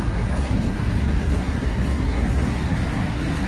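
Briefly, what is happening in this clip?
Steady low rumble of outdoor background noise, with a few faint high ticks now and then.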